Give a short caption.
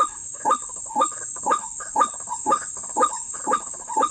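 White-breasted waterhen calling.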